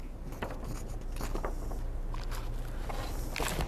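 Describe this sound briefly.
Sheets of paper being handled and crinkling close to a handheld microphone, with a scatter of short crackles and knocks.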